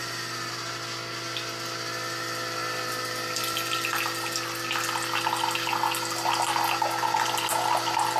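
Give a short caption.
Single-serve pod coffee maker brewing.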